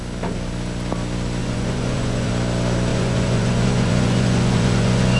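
Front-end loader's engine running at a steady speed, a constant hum that slowly grows louder.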